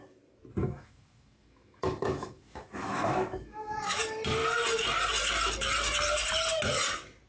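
A few clanks of a stainless steel pot lid being lifted off and set down. Then, from about two and a half seconds in until near the end, a continuous scraping of a metal ladle stirring around inside the stainless steel pot of coconut milk, with a faint squeal of metal on metal.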